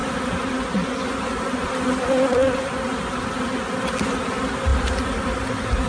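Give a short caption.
Honeybees of a large, busy colony buzzing over an open hive box: a dense, steady hum. A few faint clicks as a metal hive tool works against the wooden frames.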